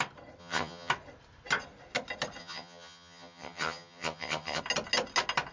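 Sharp metal taps on the gear-reduction starter of a 6.6 L Duramax diesel, struck while the key is held in the crank position: a few spaced strikes, then a quick run of taps from about four seconds in. The engine does not crank, which is the sign of a bad starter.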